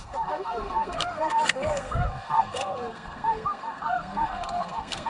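Snow goose calls: a dense, unbroken chorus of many short, overlapping yelping honks, with a few sharp clicks standing out.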